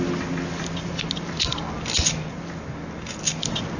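Pocket lighter being struck to light a cigarette: a few sharp clicks, the loudest about two seconds in, with smaller clicks before and near the end.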